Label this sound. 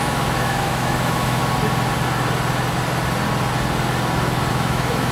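background hum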